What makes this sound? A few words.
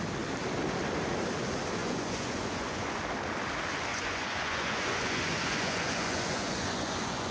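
sea waves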